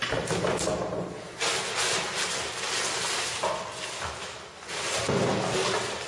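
Clear plastic bag rustling and crinkling as hands grip and turn a heavy subwoofer wrapped in it, with a few dull knocks as the cabinet shifts on a hard floor, the loudest about two-thirds of the way through.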